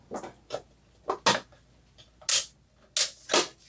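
Tabby cat licking close to the microphone: a string of about eight sharp, irregular wet clicks and smacks, the loudest a little past halfway.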